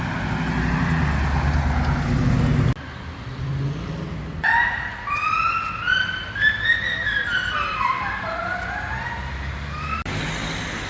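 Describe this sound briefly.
Sports car engines accelerating on a city street.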